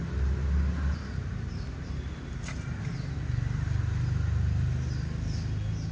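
A motor vehicle engine running with a low, steady hum that swells louder a little past the middle. Small birds give several short, falling chirps over it, and there is one sharp click.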